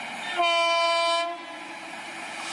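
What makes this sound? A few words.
train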